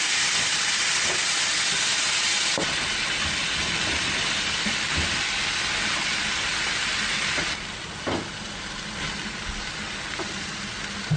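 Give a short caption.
Sliced onion and garlic sizzling as they stir-fry in a ceramic-coated frying pan, with a few sharp knocks of a wooden spoon against the pan.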